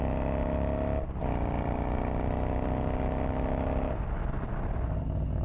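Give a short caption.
Yamaha Bolt's air-cooled V-twin engine pulling hard, its pitch rising.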